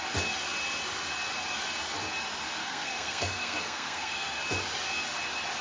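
L'ange Le Volume hot-air brush running steadily as it is drawn through hair: an even blowing rush with a thin high whine. A few faint knocks come from the brush being handled.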